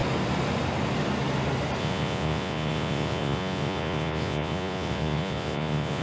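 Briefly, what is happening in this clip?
Street traffic noise with a steady engine hum.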